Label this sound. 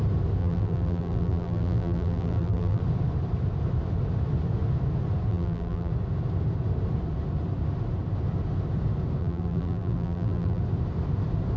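car interior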